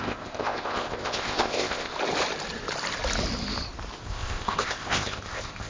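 Hooked musky thrashing at the surface beside the boat, a run of irregular water splashes. A low wind rumble on the microphone comes in about halfway through.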